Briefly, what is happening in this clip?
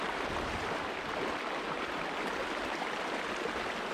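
Steady rushing of a river flowing over stones, an even wash of water noise with no breaks.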